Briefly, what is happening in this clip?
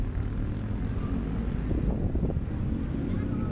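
Street traffic: motorcycle and car engines running past.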